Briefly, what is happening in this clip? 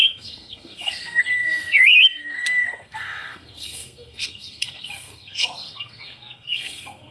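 Caged parrots calling.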